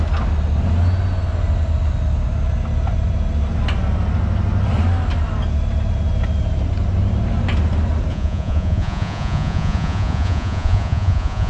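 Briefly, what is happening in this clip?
Off-road crawler engines running with a steady low rumble as the rigs creep over a concrete barrier obstacle, with scattered sharp knocks throughout.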